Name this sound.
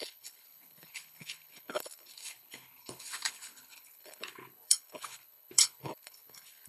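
pouring water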